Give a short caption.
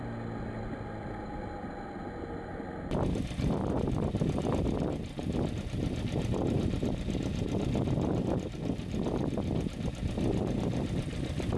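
Yamaha FZR1000 inline-four engine running while riding at road speed.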